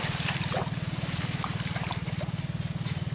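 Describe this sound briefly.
A steady low hum with a fast pulse runs throughout. Over it come faint splashes and rustles of water and wet plants as people wade through a weed-choked pond.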